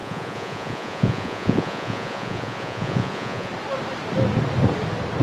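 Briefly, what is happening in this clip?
Fast white-water mountain river rushing over rocks in a steady roar.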